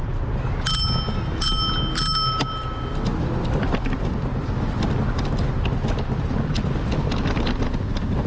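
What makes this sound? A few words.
bicycle bell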